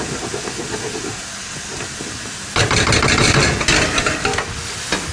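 A whisk stirring thick polenta in a stainless steel pan, with a burst of fast scraping and tapping against the pan from about two and a half seconds in. A steady sizzle of frying sits underneath.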